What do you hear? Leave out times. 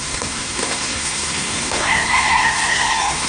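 Battered kangkong leaves deep-frying in hot oil in a wok: a steady sizzle with a few clicks of metal tongs turning them.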